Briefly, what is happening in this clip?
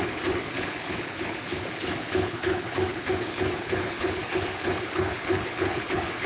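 Double production line for aerosol can bottoms running at speed, 400 ends a minute on each line: continuous machinery clatter over a steady hum.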